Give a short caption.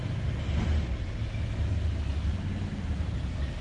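Motorcycle engines running with a deep low rumble.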